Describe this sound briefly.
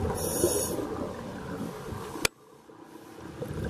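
Scuba divers breathing through their regulators underwater.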